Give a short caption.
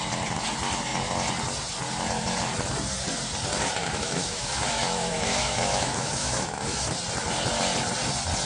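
Small gas engine of lawn-care equipment running steadily at working speed.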